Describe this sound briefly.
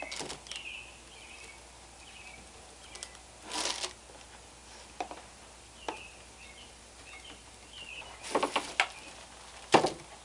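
Scattered rustles and light knocks from hands working jute twine around a bamboo torch pole over a plastic-bagged bin, loudest in a few short clusters.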